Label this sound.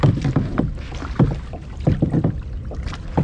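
kayak paddle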